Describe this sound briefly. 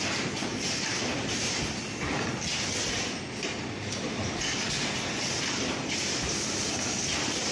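Automatic PET bottle baler running: a steady mechanical clatter with frequent irregular sharp clacks and short hissing bursts.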